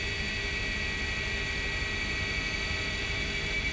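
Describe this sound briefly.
Helicopter turbine engine and main rotor heard from inside the cabin: a steady, loud low rumble under a constant high-pitched turbine whine.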